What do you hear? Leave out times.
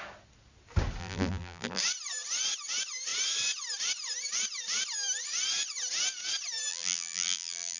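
Electric hand planer cutting an ash door frame in a rapid run of short passes, its whine rising and falling with each stroke.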